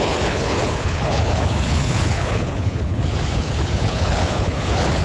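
Wind blowing across the microphone: a loud, steady rushing noise with a heavy low rumble that surges and dips slightly.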